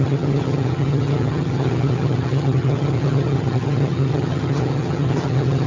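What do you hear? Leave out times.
Late-1970s Maytag A806 washing machine running steadily, a constant low motor hum under an even mechanical drone.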